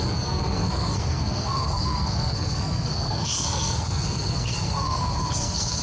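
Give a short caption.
Steady high drone of insects.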